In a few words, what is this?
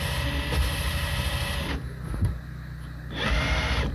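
drill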